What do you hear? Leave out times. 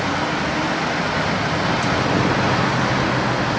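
1955 Mercedes-Benz Ponton 220A's straight-six engine running as the car drives past, over road and traffic noise.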